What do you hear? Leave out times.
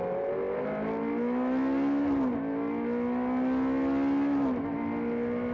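GT3 race car engine heard from inside the cockpit at full race pace, climbing in pitch and dropping sharply at each upshift.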